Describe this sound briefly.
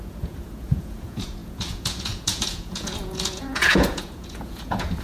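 Weimaraner puppies stirring in a litter pile on a blanket: scattered light clicks and scuffles.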